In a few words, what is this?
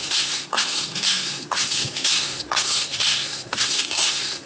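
coffee beans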